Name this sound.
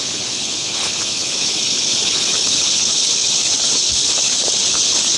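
insects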